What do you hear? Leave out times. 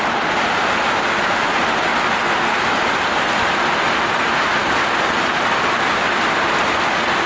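Heavy rain falling steadily onto standing floodwater, an even hiss of drops on water.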